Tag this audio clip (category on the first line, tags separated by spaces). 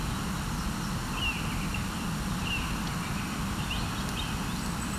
Soundscapes > Nature
soundscape raspberry-pi natural-soundscape phenological-recording alice-holt-forest nature field-recording meadow